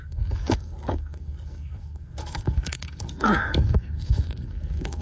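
A man's strained grunts and heavy breaths as he gropes underwater in a crab burrow, over many sharp clicks and a steady low rumble. A short falling groan comes about three and a half seconds in.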